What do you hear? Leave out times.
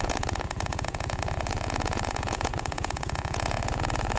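Steady rush of wind over the microphone, mixed with the running of a Honda Revo Fi single-cylinder motorcycle while it rides along.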